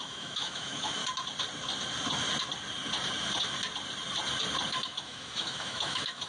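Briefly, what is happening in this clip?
Engine-driven stone flour mill (chakki) running and grinding grain: a steady hiss with continual irregular rattling and clicking.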